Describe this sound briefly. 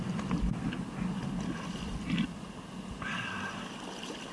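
Rushing river whitewater with surges of splashing, and a couple of short dull knocks.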